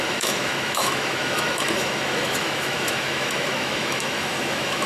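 Two sharp metallic clicks about half a second apart, then a couple of lighter ticks: test probe tips tapping against the screw terminals of a Fanuc power supply module during a diode check. A steady shop background hiss runs underneath.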